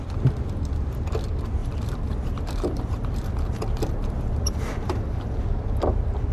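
Light metallic clicks and rattles of a ratchet and socket loosening an ignition coil's hold-down bolt, then the coil being pulled from its spark plug well. The clicks come singly and irregularly, not as a steady ratchet run.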